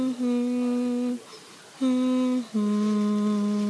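A person humming a slow lullaby in long, steady held notes, with a short pause midway; the last note is lower and longer.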